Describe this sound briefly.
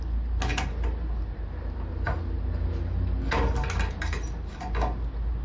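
Scattered small metallic clicks and ticks as locking grips clamped on a washer welded to a snapped brake-caliper bleed nipple are worked gently back and forth to free it from its thread.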